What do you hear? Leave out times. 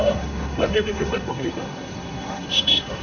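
A man talking over street noise.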